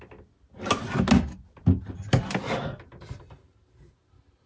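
Wooden cupboard doors of a caravan being handled: a few knocks and clatters about one to three seconds in.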